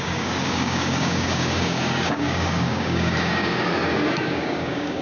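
Steady engine rumble with a low hum and rushing noise that swells a little and eases off, with one light knock about two and a half seconds in.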